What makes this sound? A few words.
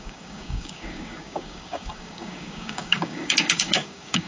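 torque wrench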